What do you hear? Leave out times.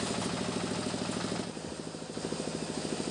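Sawmill log band saw running steadily.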